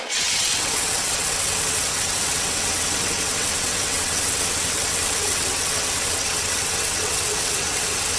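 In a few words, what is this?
car engine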